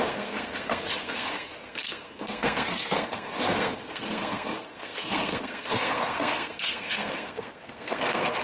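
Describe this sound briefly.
Cardboard carton being pulled up and off a gas-welding cart: irregular rustling and scraping of cardboard, with scattered sharp knocks.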